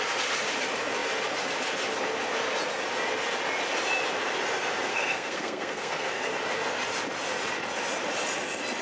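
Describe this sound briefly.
Double-stack intermodal well cars rolling past: a steady rush of steel wheels on rail, with faint wheel squeal now and then.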